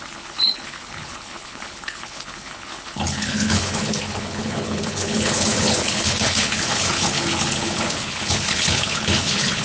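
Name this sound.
pouring water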